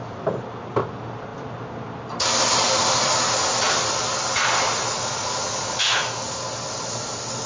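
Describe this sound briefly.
A few light clicks.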